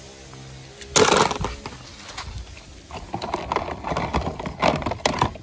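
A die-cast toy car dropped into a tub of soapy water, with one sharp splash about a second in, followed by faint, irregular sloshing as a hand moves the cars about in the water.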